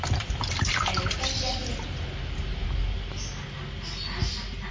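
Water splashing and dripping as pieces of raw fish are handled and rinsed in a basin of water and lifted out, with scattered small splashes, several in the first second and more near the end.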